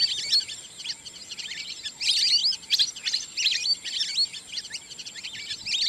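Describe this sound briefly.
Recorded wild duck calls, used as a hunting lure.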